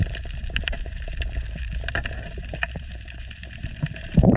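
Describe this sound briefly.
Underwater sound of a reef dive.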